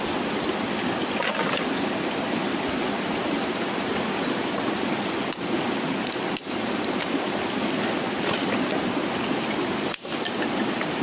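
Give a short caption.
A stream running steadily over rocks, with scattered sharp clicks and knocks from dry sticks and stones being handled.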